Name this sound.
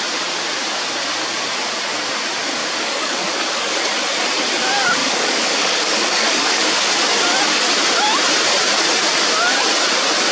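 monkey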